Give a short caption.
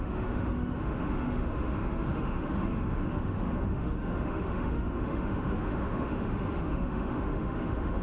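Steady road and tyre noise with engine hum, heard from inside a car's cabin while cruising at highway speed.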